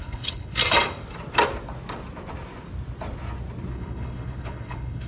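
Hand-handling noises in a mower's engine bay: scattered light clicks and two short, louder scrapes about one and nearly one and a half seconds in, over a low steady hum.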